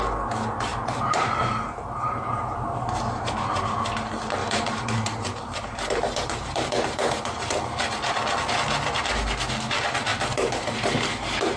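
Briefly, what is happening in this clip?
Shavette razor with a Gillette Super Stainless 7 O'Clock blade scraping through lathered seven-day stubble in short strokes, a quick run of scratchy clicks as the whiskers are cut.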